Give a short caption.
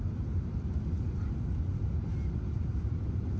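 Steady low rumble of an Airbus A380-842's Rolls-Royce Trent 970 engines and rushing air, heard from inside the cabin as the aircraft climbs out after takeoff.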